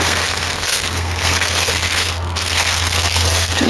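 Irregular rustling and crinkling of materials being handled, as the next laces are picked up.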